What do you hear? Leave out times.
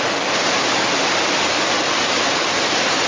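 Steady rushing of river water, an even hiss with no rhythm, broken by a few very brief dropouts.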